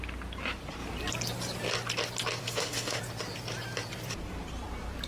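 Close-up chewing of a mouthful of burrata salad: a quick, irregular run of small moist clicks starting about a second in and stopping about three seconds later.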